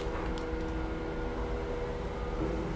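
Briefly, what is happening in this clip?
1950 Otis single-speed traction elevator running down, heard from inside the cab: a steady machine hum from the hoist motor over the rumble of travel, with the cab's ventilation fan running.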